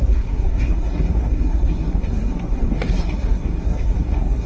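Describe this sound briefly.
Steady low rumble of a car's engine and tyres heard from inside the cabin.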